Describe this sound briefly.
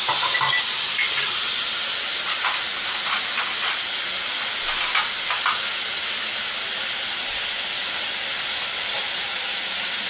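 Chopped tomatoes and onions sizzling steadily in oil in a metal kadai as they sauté down to soften.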